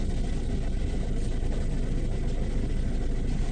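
City bus engine idling, heard inside the passenger cabin as a steady low rumble.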